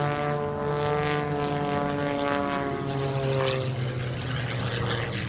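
MXS-RH aerobatic monoplane's piston engine and propeller in flight: a steady buzzing drone whose pitch rises and falls slightly during the manoeuvre. About three and a half seconds in, the clear engine tone fades into a rougher, noisier rush.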